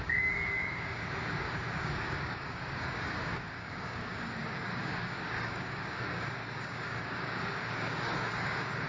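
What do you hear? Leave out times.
Steady running noise heard inside a 2005 Kinki Sharyo light rail vehicle rolling along street track.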